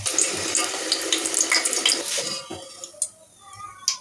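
Potatoes frying in hot oil: a dense sizzle full of crackles for about two seconds, which then drops away to faint pops as the fried potatoes are lifted out on a wire skimmer.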